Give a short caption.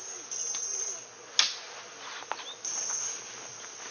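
Steady, high-pitched drone of summer insects.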